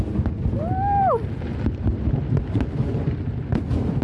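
Aerial fireworks shells bursting in a large display: many sharp bangs, at times several a second, over a continuous low rumble of overlapping detonations.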